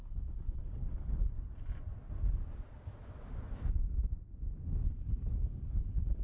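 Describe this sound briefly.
Wind buffeting the microphone in uneven gusts, a heavy low rumble that rises and falls.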